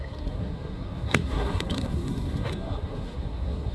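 A golf club striking a ball off a cart path: one sharp, crisp click about one and a half seconds in, over a steady low rumble of wind on the microphone.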